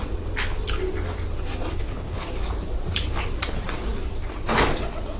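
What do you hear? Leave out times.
Eating sounds: chewing with scattered short mouth clicks, and fingers squishing and mixing rice and curry on a steel plate.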